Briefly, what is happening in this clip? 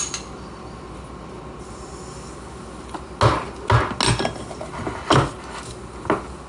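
Metal spoon and glass food-storage container knocking and clinking against a ceramic bowl and each other while food is served: one sharp knock early.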